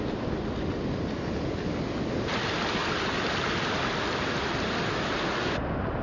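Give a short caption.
Steady rushing of ocean surf mixed with wind buffeting the microphone at the water's edge. The tone shifts abruptly a few times.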